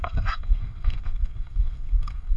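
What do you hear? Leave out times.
Clothing rubbing and scraping against a body-worn GoPro as the wearer moves, with a low rumble and frequent sharp clicks and knocks.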